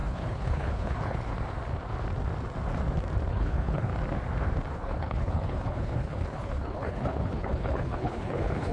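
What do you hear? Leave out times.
Wind buffeting the microphone and road noise from a moving vehicle, a steady rumble throughout.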